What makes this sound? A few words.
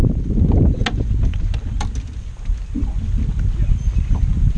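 wind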